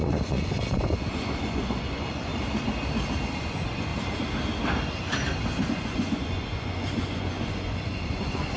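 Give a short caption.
Container freight train hauled by a JR Freight EF210 electric locomotive running past on the adjacent track.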